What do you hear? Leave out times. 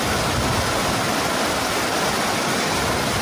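Waterfall and whitewater rapids rushing: a steady, loud wash of falling and churning water, with a few brief low rumbles.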